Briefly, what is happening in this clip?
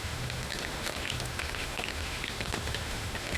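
A group of cats crunching dry kibble: a dense, irregular crackle of many small bites and chews overlapping.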